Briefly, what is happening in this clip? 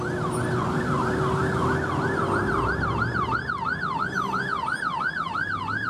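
Siren of an unmarked fire officer's car on a call.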